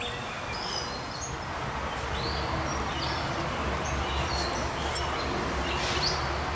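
Outdoor ambience: a steady low rumble with scattered short bird chirps, the rumble growing a little louder about halfway through.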